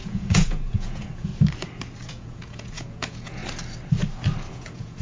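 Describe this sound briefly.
A stack of trading cards handled by hand: cards slid and squared together, with scattered soft taps and clicks against the table.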